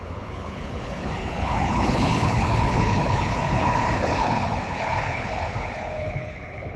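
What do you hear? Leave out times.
A VR Sm5 (Stadler FLIRT) electric commuter train passes at speed.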